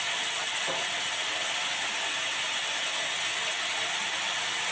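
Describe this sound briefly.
Large sawmill band saw running steadily while meranti timber is fed through the blade on the roller carriage, a dense mechanical whir and rasp.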